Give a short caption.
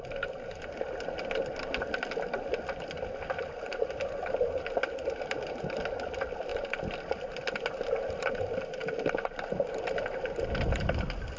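Underwater sound picked up by a submerged GoPro: a dense, steady crackle of clicks over a constant hum, with a few louder low surges of moving water.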